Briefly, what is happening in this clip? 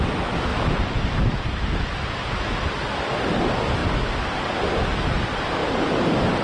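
Storm-driven Gulf surf breaking in rows on a sandy beach, a continuous wash of waves, with strong wind blowing across the microphone and adding a low rumble.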